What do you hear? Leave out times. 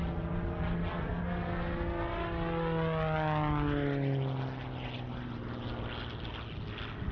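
MXS-RH aerobatic monoplane's propeller engine droning in flight.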